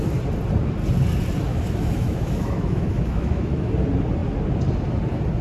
Soundscapes > Indoors
Recorded on September 2nd, 2025, in the Mujo Cafe, Duderstadt Center, on the University of Michigan's North Campus. Recorded on an iPhone 13 mini. Escalators, engineers, workers, walkers, conversationists, yet strangely quiet. Rather disproportionate to the amount of people present in the soundscape.